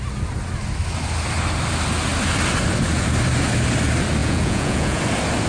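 Ocean surf: waves break and wash up the beach, swelling louder about one and a half seconds in as a large wave crashes. Wind rumbles on the microphone underneath.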